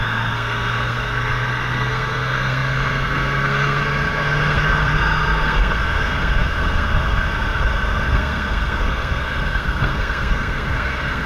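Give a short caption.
Yamaha Tracer 900's three-cylinder engine running at low road speed, its pitch rising several times as it pulls through the gears, with a steady rush of wind.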